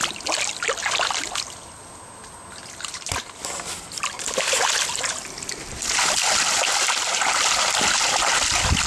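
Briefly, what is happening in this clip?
A toddler splashing and sloshing through the water of an inflatable paddling pool, in irregular bursts.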